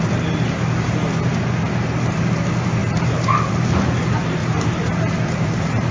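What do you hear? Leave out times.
Lo mein noodles and frozen meat slices sizzling on a hot flat-top griddle, a steady crackling hiss, over a steady low hum.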